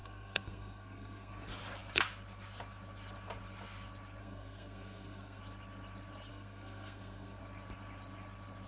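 Steady low electrical hum of marine aquarium equipment, with a faint thin whine above it. A sharp click comes under half a second in and a louder one about one and a half seconds in.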